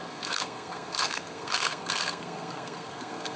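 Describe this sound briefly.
Shengshou 5x5x5 speed cube, new and still factory-lubricated, being turned by hand: its plastic layers clack as they snap into place, in irregular turns, some in quick pairs, with short pauses between. The owner finds it turns a little rough out of the box.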